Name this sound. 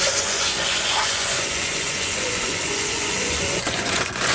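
kitchen tap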